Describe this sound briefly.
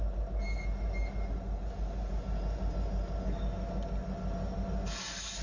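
Kansas City Southern freight train passing close by at a grade crossing.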